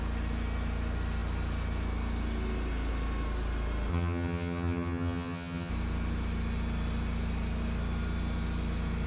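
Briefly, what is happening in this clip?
Wood-Mizer LT15 portable band sawmill's engine running steadily at idle, with a few sharp knocks from the log being turned with a cant hook.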